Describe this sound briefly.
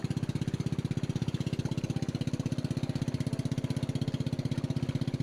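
Small boat engine running steadily at constant throttle under way, a fast even putter of firing pulses.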